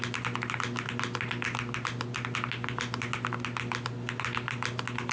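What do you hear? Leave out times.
Fast, continuous typing on an Iqunix Magi65 aluminium low-profile mechanical keyboard: a dense stream of key clicks with a few brief pauses.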